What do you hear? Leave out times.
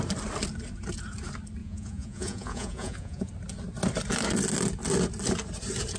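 Packing tape being torn and peeled off a cardboard box, with the cardboard scraped and handled.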